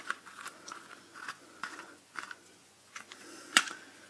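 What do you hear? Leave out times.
Irregular plastic clicks and taps from an Xbox 360 controller's shell being pried apart by hand into its top, bottom and middle pieces, its screws already out.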